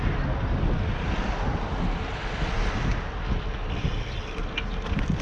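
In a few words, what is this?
wind noise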